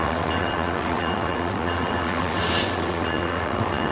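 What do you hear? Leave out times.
Diesel locomotive of a Brookville BL20GHM-led test train approaching slowly, a steady engine hum that grows gradually louder.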